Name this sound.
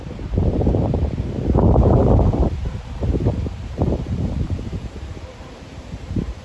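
wind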